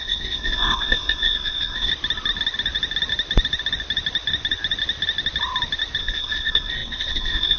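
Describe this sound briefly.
Night chorus of the African bush: a dense, steady shrill trilling at two high pitches.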